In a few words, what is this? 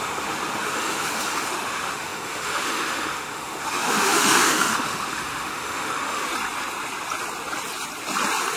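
ocean waves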